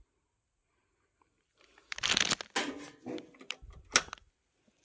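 Rustling, crinkling handling noise from a gloved hand at the fuse box, starting about two seconds in, with a sharp click about four seconds in.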